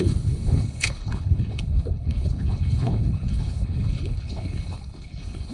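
Small boat sitting on calm estuary water: a steady low rumble, with a few scattered clicks and knocks.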